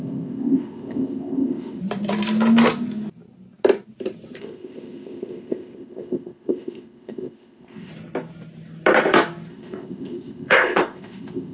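Liquid poured from a jug into a narrow plastic bottle, its pitch rising as the bottle fills, stopping about three seconds in. Then small clicks and taps as a pump dispenser is screwed onto the bottle, and a couple of sharp knocks near the end.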